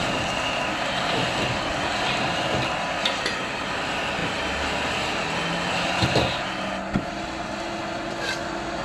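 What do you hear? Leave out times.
Gas wok burner roaring steadily under a hot wok, with a metal spatula knocking and scraping against the wok now and then.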